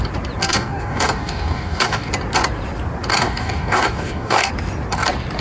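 Klein 11-in-1 hand screwdriver turning a small screw into the top of a weatherproof electrical box: a run of about nine light clicks, a little under two a second, as it is turned and regripped.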